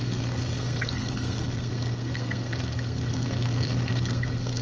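Gas bubbles fizzing with small scattered ticks as they rise off the electrodes of a water-electrolysis apparatus, where hydrogen and oxygen are being split from water. A steady low hum runs beneath.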